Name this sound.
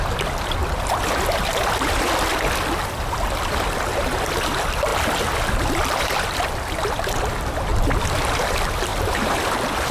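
waves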